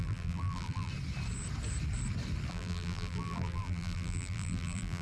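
Wind rumbling on the microphone in open country, with faint animal calls: short three-note calls repeating every three seconds or so.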